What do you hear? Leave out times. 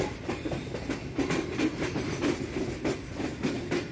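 Awam Express passenger coaches running along the track, heard from aboard: a steady rumble with rapid, uneven clacks of the wheels over the rail joints.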